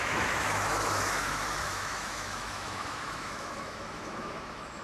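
A road vehicle passing: a rush of noise that swells about half a second in and slowly fades away.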